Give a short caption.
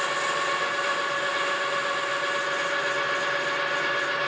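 Metal lathe taking a facing cut on an aluminum part: a loud, steady whine of several tones over the machine's running noise.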